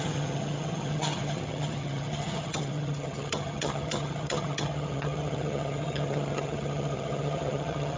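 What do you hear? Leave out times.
Hammer tapping a flat-blade screwdriver used as a punch on a diesel injector part resting on a steel block.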